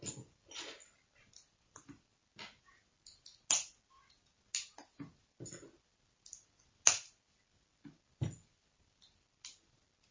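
K'nex plastic rods snapping into connectors by hand: scattered sharp clicks, the loudest about three and a half and six and a half seconds in, with softer handling sounds of the plastic pieces between.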